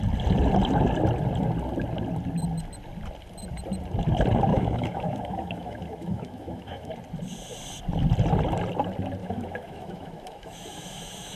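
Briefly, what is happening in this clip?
Scuba regulator breathing heard underwater: a short hiss on each inhale.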